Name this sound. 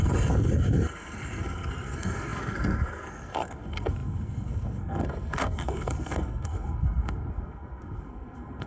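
wind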